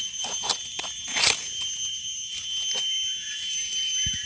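Steady, high-pitched chorus of night insects, several even tones held without a break, with a few short rustles and clicks from leaf litter, the loudest about one and a half seconds in.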